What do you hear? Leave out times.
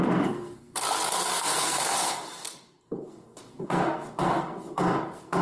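Dead-blow mallet striking the aluminum housing of an NP231 transfer case again and again, in irregular runs of sharp knocks, to break the case halves apart.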